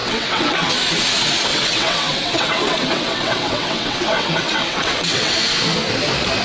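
Band saw cutting a cast alloy car wheel: a steady hiss of machine noise with many short, sharp metallic clicks and ticks scattered through it.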